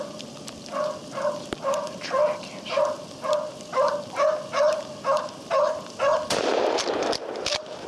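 Beagle baying in a steady run of barks, a little over two a second, as it trails a cottontail rabbit through the cover. In the last two seconds a louder rustling, crackling noise rises over the barking.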